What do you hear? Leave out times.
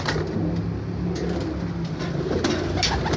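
Domestic pigeons cooing repeatedly.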